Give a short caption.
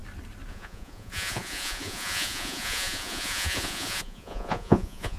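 Hands rubbing flour across a plastic cutting board and handling bread dough.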